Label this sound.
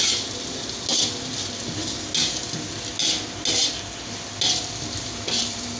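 stir-frying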